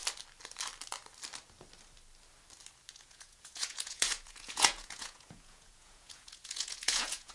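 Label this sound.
card pack wrapper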